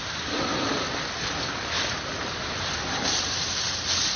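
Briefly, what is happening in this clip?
Dry rice straw and grass rustling and crackling as a hand pushes through it around a cricket burrow, with several louder crackles along the way.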